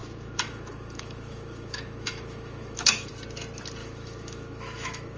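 Light metallic clinks and clicks of a socket and small hardware being handled and a socket fitted onto an air tool, with a quick cluster of sharp clinks about three seconds in. A faint steady hum lies underneath.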